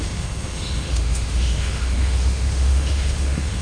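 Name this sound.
zipper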